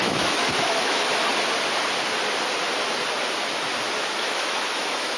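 Typhoon storm wind rushing through the leaves of a tree canopy: a loud, steady hiss of noise, with gusts buffeting the microphone about half a second in.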